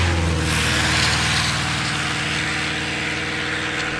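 A vehicle engine idling steadily with an even low hum under a hiss, gradually growing quieter.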